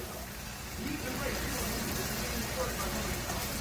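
Chunks of steak meat sizzling steadily in a frying pan as they brown.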